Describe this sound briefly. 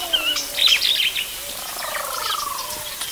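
Several wild birds calling: many short chirps and whistles, some sliding down in pitch, over a faint steady outdoor background.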